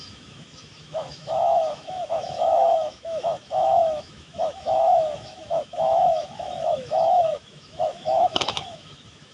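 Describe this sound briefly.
Spotted doves cooing in long runs of repeated rounded phrases.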